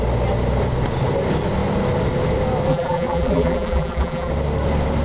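Steady low drone and road noise of a moving vehicle driving along a wet, flooded street.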